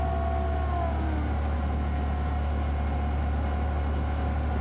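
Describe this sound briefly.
Amphicar's rear-mounted four-cylinder engine running steadily as the car motors across the water, a loud, even low drone.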